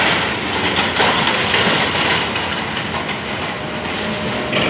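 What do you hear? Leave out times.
Demolition excavator at work, with a continuous irregular clatter of knocks and crunching debris and scraping metal.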